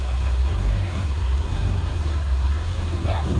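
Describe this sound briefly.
A vehicle engine running steadily at low speed.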